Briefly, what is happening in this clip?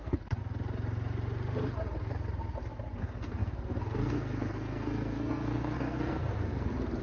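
Honda RS150 motorcycle's single-cylinder engine pulling away from a stop and riding on, its note rising and falling with the throttle, over a continuous low rumble of wind.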